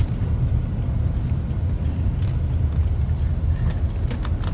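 Steady low rumble of a moving passenger van's engine and road noise, heard from inside the cabin, with a few faint ticks near the end.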